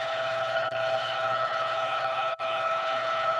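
Electric hydraulic log splitter's motor and pump running with a steady, high-pitched whine.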